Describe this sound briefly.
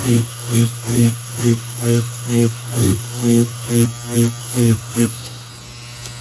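Electric tattoo machine with magnum needles buzzing as it whip-shades into practice skin.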